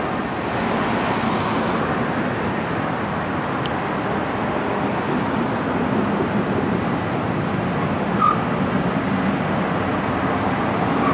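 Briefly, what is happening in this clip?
Airbus A320-200's twin turbofan engines at takeoff power during the takeoff roll.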